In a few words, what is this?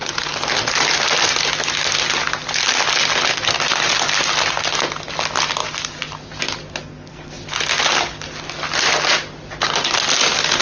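snack wrapper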